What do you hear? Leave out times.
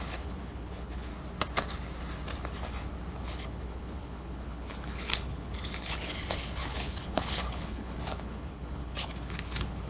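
Pokémon trading cards handled and sorted by hand: faint sliding and rubbing of cards against each other with scattered soft clicks and snaps, coming in clusters with quieter stretches between, over a low steady hum.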